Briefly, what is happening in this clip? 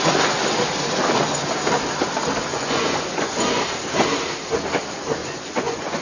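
Replica 'Leviathan' 4-4-0 steam locomotive moving away, its steam hiss fading steadily while wheels click and knock over the rail joints.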